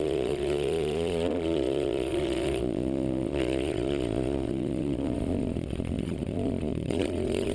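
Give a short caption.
Off-road vehicle engine revving up and falling back over and over as the throttle is worked.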